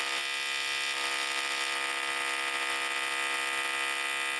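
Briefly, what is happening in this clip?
Dual-resonant solid-state Tesla coil (DRSSTC) firing sparks into the air, a loud steady electric buzz rich in overtones.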